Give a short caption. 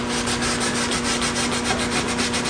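Stain being rubbed into a wooden cabinet door with a rag, repeated wiping strokes scratching across the wood.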